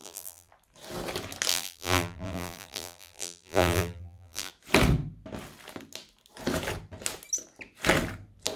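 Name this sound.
slime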